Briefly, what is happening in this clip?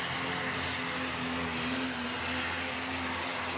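Super stock diesel four-wheel-drive pickup's engine running hard at full throttle, pulling the weight-transfer sled. The loud, steady engine note holds through.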